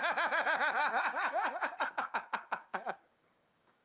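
A person laughing hard in rapid pitched pulses, about six or seven a second, slowing and dying away about three seconds in.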